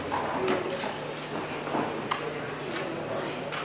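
Hall ambience: faint room murmur with scattered light clicks and knocks, about one a second.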